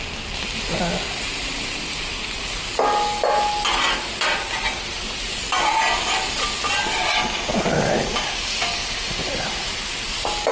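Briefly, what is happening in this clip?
Shrimp sizzling in oil on a Blackstone steel flat-top griddle, broken by sharp metal clacks and scrapes from a spatula and a bench scraper as the shrimp are turned and chopped.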